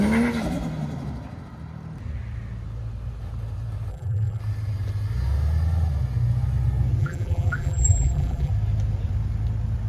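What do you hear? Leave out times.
A car engine revving up.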